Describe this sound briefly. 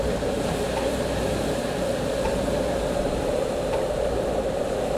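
Gas wok burner running with a steady rush under a wok, with sauce bubbling and sizzling in the wok.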